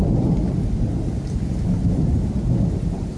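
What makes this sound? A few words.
thunder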